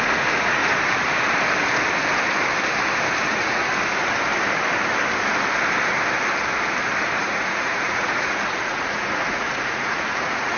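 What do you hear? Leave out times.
Heavy rain pouring down steadily, a dense hiss of drops on the ground and puddles, slowly easing over the span.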